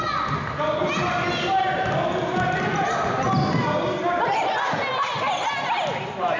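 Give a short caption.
A basketball being dribbled on a hardwood gym floor during a youth game, under a steady mix of players' and spectators' voices echoing in the gym.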